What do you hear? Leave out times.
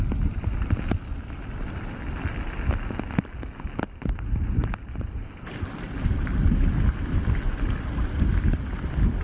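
Storm wind buffeting the microphone with a deep rumble, with rain and many sharp ticks of raindrops.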